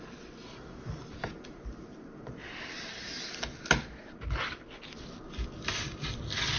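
Chef's knife slicing and scraping along a raw fish fillet on a plastic cutting board, with a few light knocks of the blade and hand on the board.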